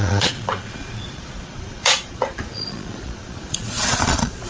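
A steady low electrical hum from the hi-fi cuts off with a click about half a second in, followed by a few separate clicks of front-panel buttons and a control knob on the Pioneer stereo rack, the loudest about two seconds in.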